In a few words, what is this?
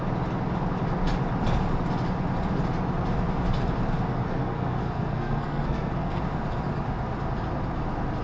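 bus engine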